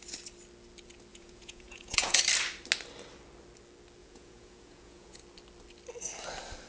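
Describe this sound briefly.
Handling noises.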